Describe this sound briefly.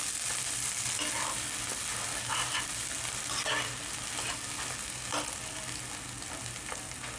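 Mashed potato filling sizzling as it fries in mustard oil in a nonstick pan, turned with a metal spatula. The spatula scrapes the pan now and then and gives a few sharp taps against it.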